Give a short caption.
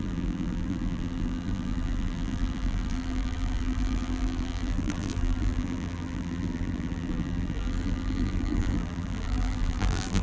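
Kubota B2601 compact tractor's three-cylinder diesel engine running steadily while the tractor drives.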